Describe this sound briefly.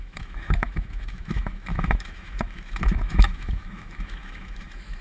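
Downhill mountain bike clattering over a rocky trail, heard from the rider's helmet camera: rapid, irregular knocks and thuds as the wheels and frame hit rocks, over a steady rush of wind and tyre noise.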